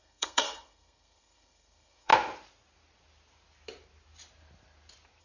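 Two metal forks clicking and scraping as they spread soft cornmeal dough over a filling in a metal baking tray: a few short, scattered knocks, the loudest about two seconds in.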